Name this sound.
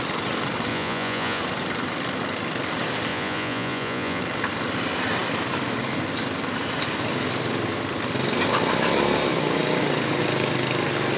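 boat engine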